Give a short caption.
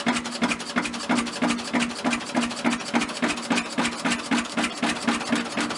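1938 R.A. Lister diesel engine-generator running with a steady, rapid rhythmic beat.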